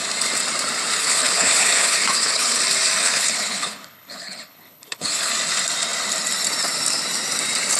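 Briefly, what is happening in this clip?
Modified 24V Power Wheels Escalade's electric drive motors whining and its hard plastic wheels grinding on the asphalt as they spin in a burnout.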